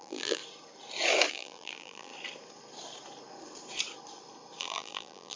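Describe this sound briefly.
Baby macaque suckling at its mother's nipple: irregular soft wet smacks and sucking clicks.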